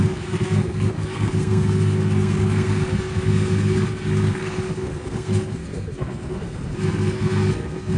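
Robinson R44 Clipper II helicopter running at ground idle, its six-cylinder piston engine humming steadily as the main rotor turns slowly, with wind noise on the microphone.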